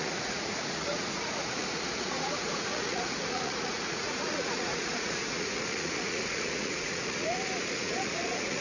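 Floodwater rushing through a breached earthen river embankment, a steady turbulent churning of water pouring over the broken bank.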